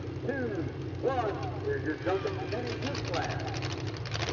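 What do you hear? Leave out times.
Several demolition derby car engines idling together at the line-up, a steady low hum, with the voices of a crowd chattering and calling over it.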